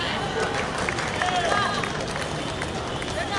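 Short, scattered shouts and calls from distant voices on a football pitch, over steady open-air background noise.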